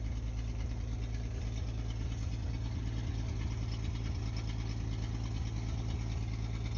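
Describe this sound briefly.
1950 Studebaker fire truck's engine idling steadily, a low, even running sound with no revving.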